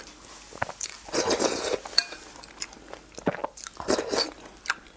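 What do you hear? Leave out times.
Close-up eating sounds: wet chewing and biting of a fried dough stick, with about five louder slurps of chilli broth and soft tofu from a spoon.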